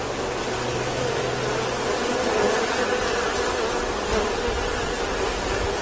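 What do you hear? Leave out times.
Many honeybees buzzing in flight, a dense steady drone.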